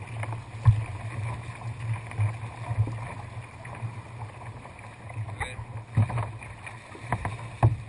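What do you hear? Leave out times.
Sea kayak paddling: paddle blades dipping and water splashing and slapping against the hull.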